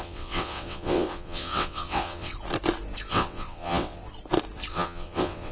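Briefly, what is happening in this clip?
Loud crunching and chewing of matcha-coated crushed ice, a dense run of crisp crunches one after another with no pause.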